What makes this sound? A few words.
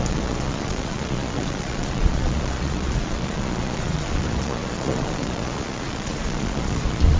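thunderstorm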